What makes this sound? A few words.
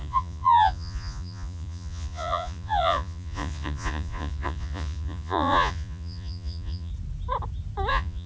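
monkey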